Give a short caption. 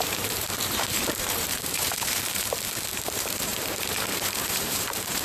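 Sausages, black pudding, haggis and lorne sausage frying in oil on a cooking stone heated over a campfire: a steady sizzling hiss with many small pops and crackles.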